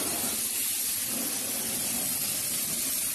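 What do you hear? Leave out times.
Compressed air hissing steadily from a blow gun, clearing coolant and chips off a freshly machined steel ring on a vertical lathe table.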